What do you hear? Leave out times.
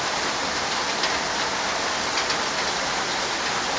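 Torrential rain pouring down in a steady, even hiss.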